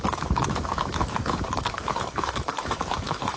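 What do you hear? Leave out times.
Hoofbeats of a gaited molly mule clip-clopping on a concrete street as it is ridden at a steady, even gait, the strikes running on without a break.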